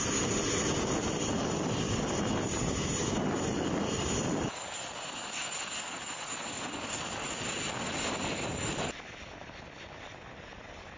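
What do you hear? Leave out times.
Steady rushing noise of aircraft engines on a flight line.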